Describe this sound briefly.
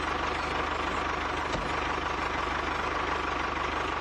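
Tractor engine running steadily at idle, with an even low beat and no revving.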